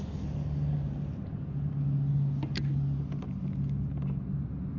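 A motor running steadily with a low, even hum, with a few light clicks about three seconds in.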